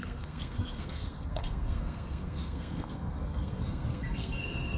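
Outdoor ambience: small birds chirping and whistling in short, scattered calls over a steady low rumble.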